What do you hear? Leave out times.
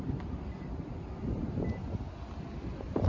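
Wind buffeting the microphone as a low, steady rumble with a few faint ticks.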